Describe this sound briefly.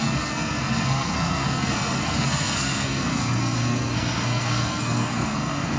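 Aircraft engines running steadily: a loud, even noise with a low drone that shifts pitch in steps.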